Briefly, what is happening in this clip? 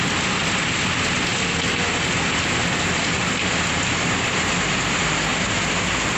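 Steady rain-like hiss with a few faint ticks.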